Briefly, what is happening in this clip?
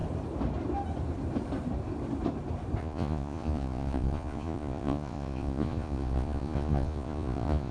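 2 ft gauge narrow-gauge train carriage running along the track: a steady rumble of wheels on rail with scattered clicks throughout.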